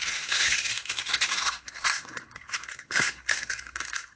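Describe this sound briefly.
Small plastic LEGO pieces rattling and scraping as they are picked through by hand in a plastic parts drawer.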